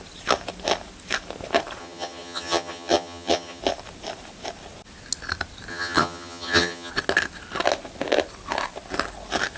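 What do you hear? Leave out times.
Dry white clay being bitten and chewed.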